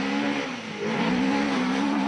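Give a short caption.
Rally cars, among them a Ford Focus WRC and a Mk2 Ford Escort, driven hard one after another, their engines revving up and down in pitch through rapid gear changes.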